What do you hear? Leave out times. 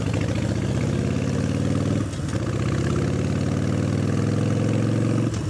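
Harley-Davidson Sportster 72's air-cooled V-twin running under way, the pitch climbing and dropping back again and again as it pulls up through the gears.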